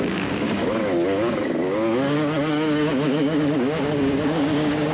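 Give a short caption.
2006 Honda CR250R two-stroke single-cylinder motocross engine ridden hard, its note climbing and dropping over and over as the throttle opens and closes, with wind rushing over the microphone.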